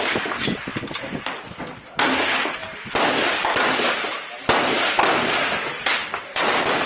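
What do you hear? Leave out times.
Range gunfire.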